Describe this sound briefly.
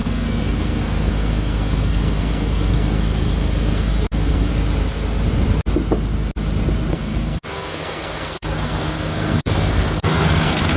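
Steady low rumble of the fishing boat's engine, broken into short pieces by frequent brief gaps.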